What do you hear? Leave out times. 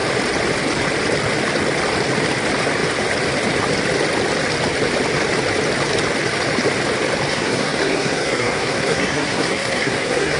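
A shallow river flowing over stones and boulders: a steady, unbroken rush of water.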